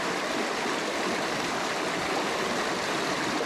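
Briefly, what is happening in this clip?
Shallow rocky stream flowing steadily, water rushing over stones and through a small cascade close by.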